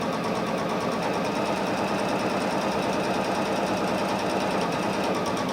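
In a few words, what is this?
sewing machine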